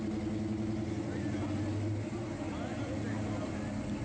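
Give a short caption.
Classic muscle car and hot rod engines idling with a steady exhaust note.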